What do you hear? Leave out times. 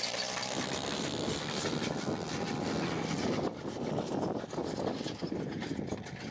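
110 cc pitbike's single-cylinder engine revving and pulling away.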